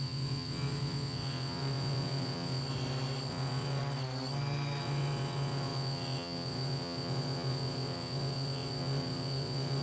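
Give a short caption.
Small multirotor drone's motors and propellers running in flight: a steady loud buzzing hum with a constant high whine.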